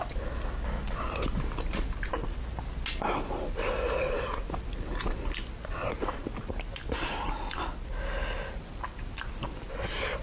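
Close-miked eating: a person chewing and slurping spicy malatang broth and quail eggs from a spoon, with frequent sharp mouth smacks and clicks throughout.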